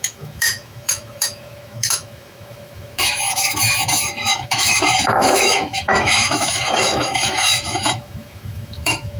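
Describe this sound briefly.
A metal spoon clinks sharply against a ceramic bowl, about a dozen separate taps, as yogurt starter is stirred.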